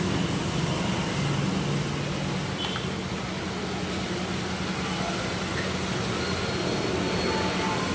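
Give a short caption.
Steady background traffic noise with a low, continuous hum.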